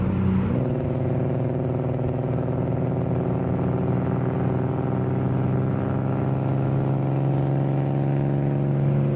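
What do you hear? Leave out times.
Infiniti G37S convertible's 3.7-litre V6 engine heard from the passenger seat, pulling through the bends. Its pitch drops and climbs again several times.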